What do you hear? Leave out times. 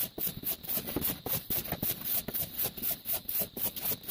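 Abrasive rubbed back and forth by hand on a steel handsaw blade to take off rust.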